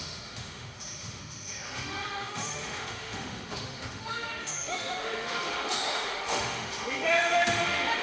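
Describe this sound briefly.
Basketball bouncing on a hardwood gym floor and sneakers squeaking, in an echoing gym.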